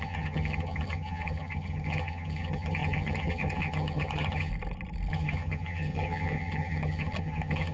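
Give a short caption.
Mountain bike rolling down a rocky dirt trail, heard through a GoPro action camera's microphone: a dense low rumble with constant small knocks and rattles as the tyres and frame jolt over stones.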